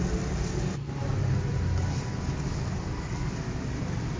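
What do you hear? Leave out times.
Chopped pork sisig frying in a metal wok while a spatula stirs and scrapes it, over a steady low rumble.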